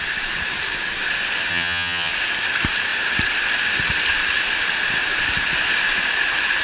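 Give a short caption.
Shallow river rapids rushing steadily over rock ledges, with scattered knocks and thumps.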